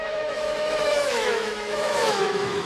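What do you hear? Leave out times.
A racing motorcycle's engine at high revs going by on a road course, growing louder.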